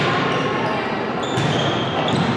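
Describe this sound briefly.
Volleyball rally in a gym hall: several sharp smacks of the ball off players' arms and hands, with players' shouted calls.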